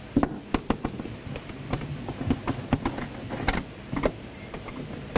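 Irregular clicks and light knocks of plastic electrical connectors and wiring being handled and unplugged on a hot tub's jet pump. The sharpest clicks come around three and a half seconds in and near the end.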